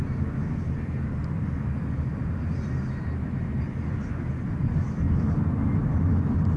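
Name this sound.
car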